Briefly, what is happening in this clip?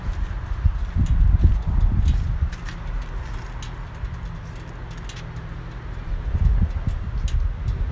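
Harley-Davidson Tri Glide trike's V-twin engine idling with a steady low hum.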